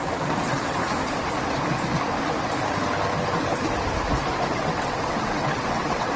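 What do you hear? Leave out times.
Shallow rocky river or stream flowing over stones, a steady, even rush and babble of water.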